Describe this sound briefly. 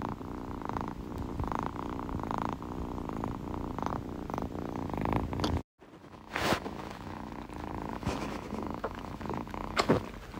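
Tabby kitten purring, faint and rhythmic, swelling and fading with each breath.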